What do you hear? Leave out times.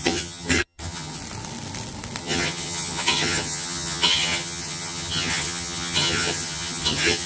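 Eggs hitting hot oil in a wok with a loud sizzle.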